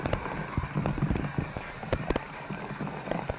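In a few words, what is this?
fire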